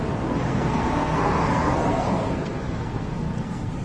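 A passing road vehicle: a steady traffic noise that swells to a peak about one and a half seconds in and then fades away.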